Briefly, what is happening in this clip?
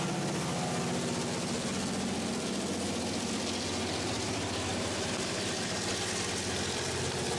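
EMD SW1500 switcher locomotive blowing its air horn in the grade-crossing pattern: long, long, short, long.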